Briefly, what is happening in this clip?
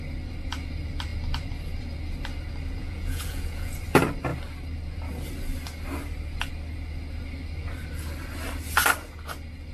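Light clicks and a couple of sharper knocks from a mirrorless camera and a small infrared remote being handled on a tabletop, over a steady low hum.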